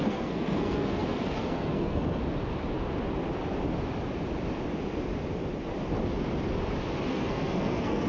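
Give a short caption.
Rough ocean surf breaking against and washing over shoreline rocks, a steady rushing noise, with wind on the microphone.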